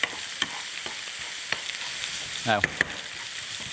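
Steady sizzling of lamb cutlets searing in one frying pan and diced smoked bacon with onion and garlic frying in another, with a spoon stirring the bacon and clicking against the pan a few times.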